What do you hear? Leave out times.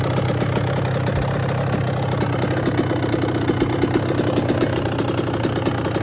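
Stock Suzuki RM85's 85cc two-stroke single-cylinder engine idling steadily on its stand.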